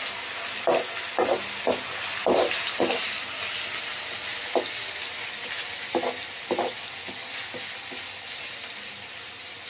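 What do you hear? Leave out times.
Garlic-ginger paste sizzling in hot ghee with browned onions in a metal karahi, while a slotted metal spoon stirs and knocks against the pan.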